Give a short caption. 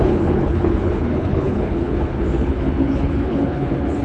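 Sydney Trains Tangara double-deck electric train running into the station.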